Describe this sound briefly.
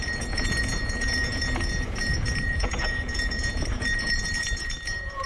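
Santa Cruz Nomad mountain bike riding down a rocky trail.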